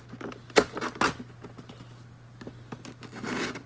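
Tape being peeled and torn off a cardboard toy box to free taped-in accessories: a few sharp clicks and scrapes, then a short tearing sound near the end.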